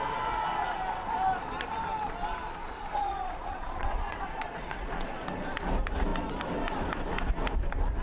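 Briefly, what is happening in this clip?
Shouting voices of players and sideline onlookers carrying across an outdoor soccer field.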